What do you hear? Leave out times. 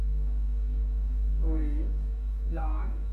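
Loud, steady electrical mains hum: a low drone with a stack of steady overtones above it, constant throughout.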